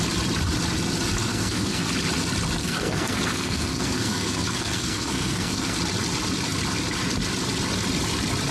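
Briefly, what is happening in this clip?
Steady trickling, running water.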